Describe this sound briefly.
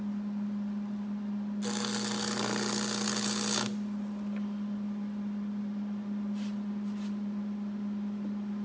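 Arc welding with a 6013 stick electrode on steel.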